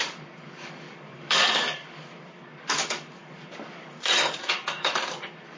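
Metal canning lids clinking and clattering as they are lifted from a small pan and set down one by one on a plastic cutting board: a series of short metallic clatters about a second apart, with a quick run of them just before the end.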